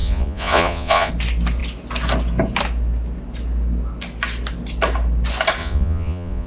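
Irregular clicks and taps from handling a smartphone and its packaging, over a steady low hum.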